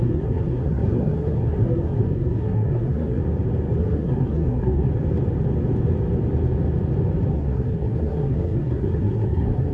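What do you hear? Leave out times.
Airbus A319's twin jet engines running at climb power just after takeoff, heard inside the cabin as a loud, steady rumble of engine and airflow noise.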